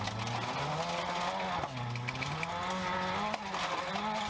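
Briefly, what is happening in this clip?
Turbocharged 16-valve Seat Ibiza stock car engine heard from inside the stripped cabin, its revs rising and falling over and over as the car is driven hard on a dirt track. Many short knocks and rattles run through it.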